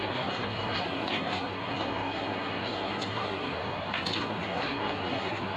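Two people eating roti and meat curry by hand from steel plates: a few short wet clicks and smacks of chewing and handling food, over a steady background hiss.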